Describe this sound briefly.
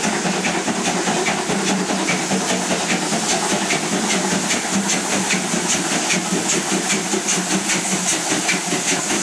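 Class 50 steam locomotive 50 622 working a train with a loud, steady rush of steam and hiss.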